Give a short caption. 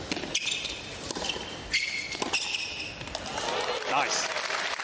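Tennis balls struck by rackets and bouncing on a hard court during rallies, a string of sharp knocks, with short high squeaks of shoes on the court.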